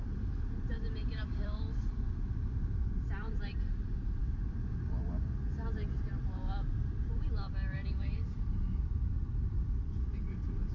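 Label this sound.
car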